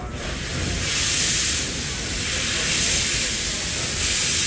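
Steam hissing from a Class 8620 steam locomotive (No. 8630, built 1914) as it hauls the coaches, starting about half a second in and swelling and easing in long waves over the low rumble of the train rolling along.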